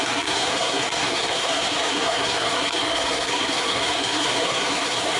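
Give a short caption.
8mm film projector running.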